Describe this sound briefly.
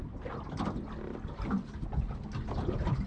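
Water slapping and lapping against the hull of a small aluminium boat, with wind buffeting the microphone in an uneven low rumble.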